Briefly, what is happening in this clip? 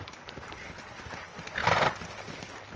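A horse (an Appaloosa–Percheron cross mare) loping under a rider on sand footing.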